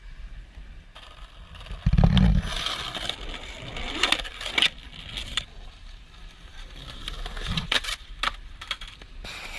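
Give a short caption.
Skateboard riding on pavement: wheels rolling over rough ground.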